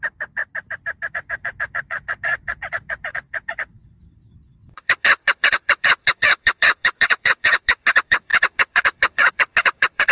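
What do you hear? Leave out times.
Female chukar partridge calling.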